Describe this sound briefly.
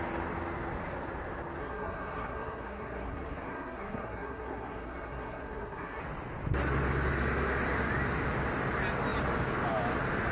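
A Jakarta–Bandung KCIC400AF high-speed electric train passing at speed on a viaduct.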